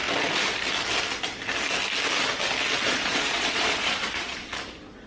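Plastic packaging crinkling and rustling as a hair closure is handled and taken out of its bag. The crinkling stops about four and a half seconds in.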